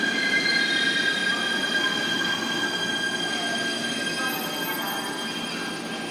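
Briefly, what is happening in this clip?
JR East E129 series electric train running into the platform and braking: the rumble of wheels on rail builds.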